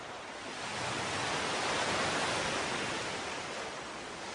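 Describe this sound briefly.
Ocean surf.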